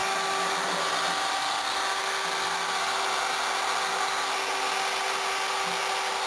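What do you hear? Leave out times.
CNC router spindle running steadily as the bit cuts pockets into a wooden panel, a constant whine over the hiss of cutting.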